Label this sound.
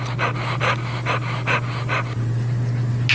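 dog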